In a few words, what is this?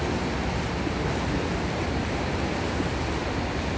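swimmers splashing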